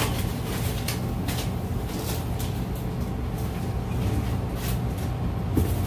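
Rustling and light knocks of a cardboard box being handled and its contents rummaged through, over a steady low hum.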